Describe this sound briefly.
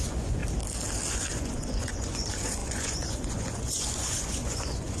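Wild boars rooting and stepping through dry leaf litter: faint, irregular rustling and crackling.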